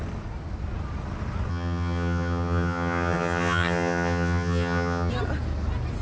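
Low, steady wind rumble on the microphone of the ride's onboard camera as the reverse-bungee capsule hangs and sways, with voices rising briefly around the middle.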